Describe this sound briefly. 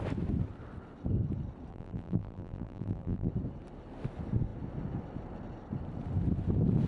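Wind buffeting the camera microphone outdoors.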